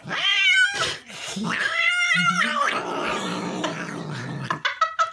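Domestic cat yowling in long, wavering cries, the caterwaul of an angry, agitated cat. A few sharp clicks come near the end.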